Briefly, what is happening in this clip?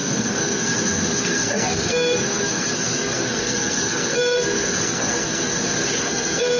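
Bedside hospital medical equipment beeping.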